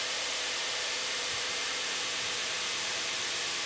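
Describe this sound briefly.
Belt grinder running steadily while a steel knife blade, clamped in a bevel jig, is ground against the abrasive belt: a continuous grinding hiss over the motor's steady hum.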